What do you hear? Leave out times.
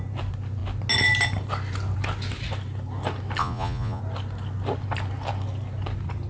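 Close-miked eating of a bowl of noodles: cutlery clinking and ringing against the bowl a few times, with biting and chewing between. A short voiced sound from the eater opens it.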